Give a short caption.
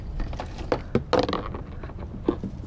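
Mangrove branches and leaves crackling and snapping as a hand pulls through them, an irregular run of sharp clicks and cracks.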